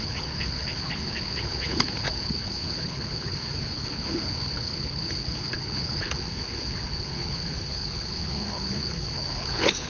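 A steady high-pitched chorus of insects runs throughout. About nine and a half seconds in comes one sharp crack of a 6-iron striking a golf ball off the tee, followed by voices near the end.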